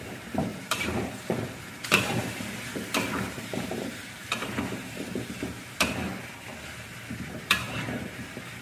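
A metal spatula stirring and turning chunks of chicken, potato and carrot in a metal wok, knocking and scraping against the pan with a sharp clink every second or so and softer shuffling of the food between.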